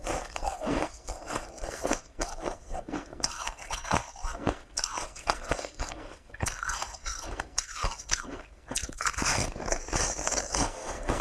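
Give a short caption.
Crunching and chewing of a hard, frosty blue piece of food, bitten into again and again, close to a clip-on microphone.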